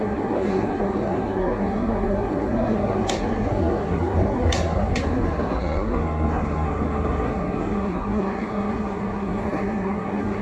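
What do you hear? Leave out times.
Aquarium pump humming steadily, with a few faint clicks.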